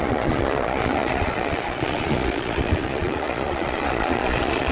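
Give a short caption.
Sea waves washing onto a beach in a steady wash, with wind buffeting the microphone.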